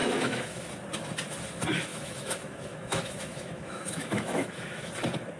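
Scattered knocks and light clatter from things being handled and a tray being set down on a table, about eight separate knocks over several seconds.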